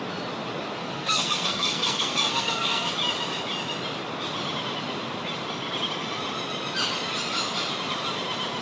Little Island, Lord Howe Island - Providence Petrels
Mating season for the Providence Petrels on Mount Gower and Mount Lidgbird